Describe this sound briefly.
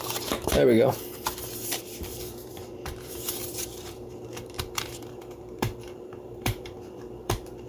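Hands opening and handling trading cards and their packaging.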